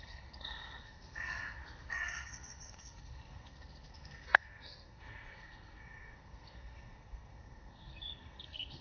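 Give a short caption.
Wild birds calling outdoors: small birds chirping and trilling high up, with several series of harsher repeated calls.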